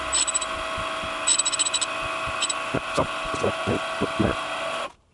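Electric motor of a homemade drill-bit cutter grinder running with a steady hum while its flaring cup wheel grinds the back relief on a twist drill. Short scraping and clicking contacts come and go as the bit touches the wheel. The sound starts and cuts off suddenly.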